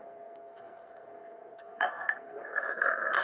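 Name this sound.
packaging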